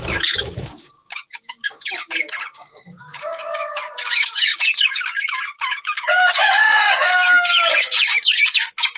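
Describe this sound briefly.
Aviary flock of small parrots, budgerigars among them, chattering and squawking in a dense, rapid stream.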